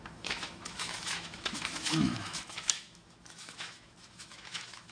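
Paper rustling and pages being turned as notebooks are leafed through and handled, with scattered small clicks. A short low falling sound about two seconds in is the loudest moment.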